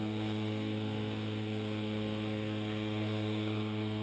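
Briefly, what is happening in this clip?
HobbyZone Super Cub DSM model airplane's electric motor and propeller, heard from a camera strapped under the plane with airflow rushing past: a steady drone at one pitch.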